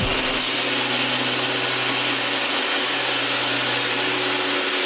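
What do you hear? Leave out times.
Abrasive sanding or grinding in a series of short strokes with pauses between them.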